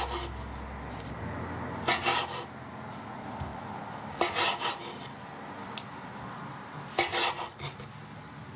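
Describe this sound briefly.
Chef's knife slicing through a block of tofu and meeting a wooden cutting board.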